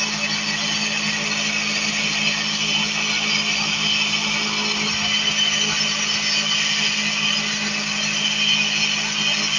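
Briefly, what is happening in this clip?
Cotton candy machine with a cast spinner head running steadily, its motor giving an even hum under a constant whirring hiss as the head spins out sugar floss.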